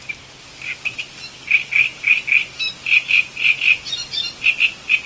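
Reed warbler singing among the reeds: a rapid series of harsh, croaky, chattering notes, about three or four a second, starting about half a second in.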